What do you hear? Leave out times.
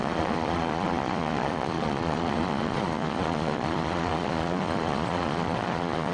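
A train of ore cars on a 42-inch-gauge mine railroad rolling past steadily on the rails.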